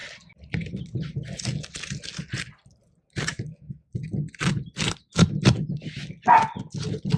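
Long knife cutting a large mahi mahi fillet away from the backbone: a run of short, sharp cutting and scraping strokes as the blade works through the flesh and along the bone, with brief pauses between passes.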